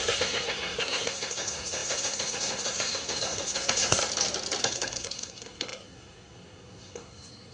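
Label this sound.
sewing machine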